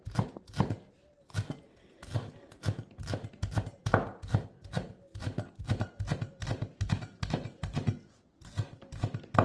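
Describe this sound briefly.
Chef's knife finely chopping green onions on a wooden cutting board.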